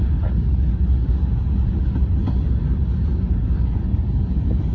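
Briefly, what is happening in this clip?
Freight train of CSX covered hopper cars rolling past: a loud, steady low rumble of wheels on the rails.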